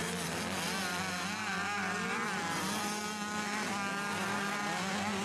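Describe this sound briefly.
Several motocross bike engines revving up and down at the same time as the bikes take a dirt corner. Their pitches rise, fall and overlap.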